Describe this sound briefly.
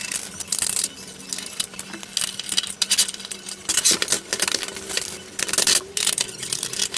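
Hands handling and taking apart the plastic case of a Coleco Adam computer.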